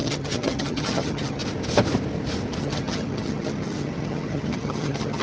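Broom sweeping a floor: a run of short, scratchy bristle strokes over a low steady hiss.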